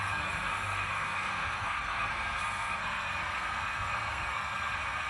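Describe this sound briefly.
A steady hiss with a constant high-pitched whine, unchanged throughout.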